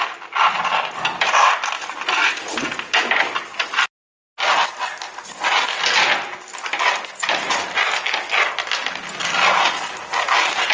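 Stainless steel anchor chain links clinking and rattling as a sow roots at the branched chain and works it against the straw-bedded floor: a dense run of metallic clicks. It breaks off for a moment about four seconds in and stops shortly before the end.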